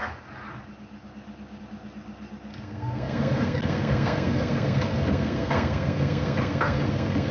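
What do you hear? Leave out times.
Indesit IDC8T3 8 kg condenser tumble dryer running, its drum tumbling a load with a steady hum and scattered clicks and knocks from the clothes turning.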